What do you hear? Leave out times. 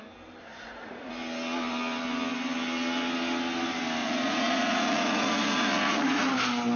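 Race car engines accelerating hard uphill at full throttle. The engine pitch climbs through each gear and drops sharply at the upshifts, several times over as different cars go by in turn.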